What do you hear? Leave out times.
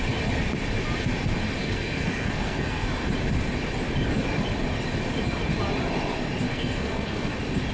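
Running noise of a passenger train heard from aboard an LHB coach: a steady rumble and rattle of wheels on the rails, with a faint steady high whine.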